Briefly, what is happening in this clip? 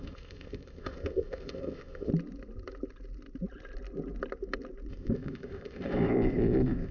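Underwater sound picked up by a diver's camera: muffled water rushing and gurgling, with many scattered knocks and clicks.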